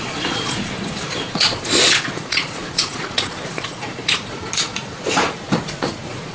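A person eating rice by hand, close to the microphone: wet chewing and lip smacks heard as irregular short clicks, several a second, starting nearly one and a half seconds in. Fingers can be heard working the rice in a metal bowl.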